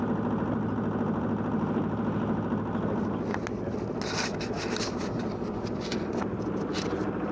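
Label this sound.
boat engine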